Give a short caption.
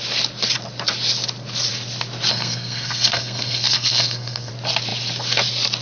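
Pages of a handmade paper journal being turned and handled: scattered light paper rustles and soft taps over a steady low hum.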